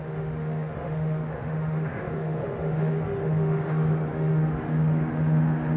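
Airbus A350-900 XWB's twin Rolls-Royce Trent XWB turbofan engines on final approach: a low drone that throbs about twice a second and grows louder as the airliner closes in just before touchdown.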